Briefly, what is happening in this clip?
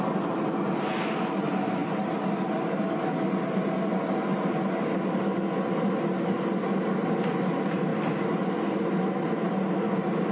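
Rice mill machinery running.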